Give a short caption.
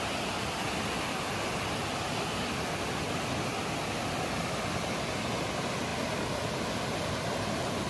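Waterfall: a steady, loud rush of falling water.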